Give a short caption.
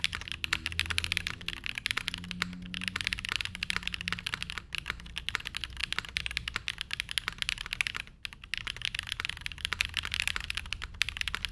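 Continuous fast typing on an F1-8X tenkeyless mechanical keyboard with an FR4 plate, Zaku switches lubed with 205g0 and 105g0, GMK Modo 2 keycaps, and tape and PE foam mods: a dense stream of keystroke clacks.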